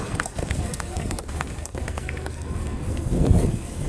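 Crowd applauding at an outdoor event: scattered hand claps, with a low rumble swelling near the end.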